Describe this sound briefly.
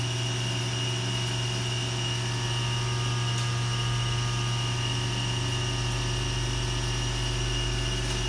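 Dover hydraulic elevator power unit running.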